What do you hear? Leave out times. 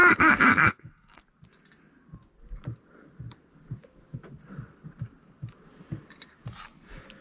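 Duck quacking: two fast, loud runs of quacks.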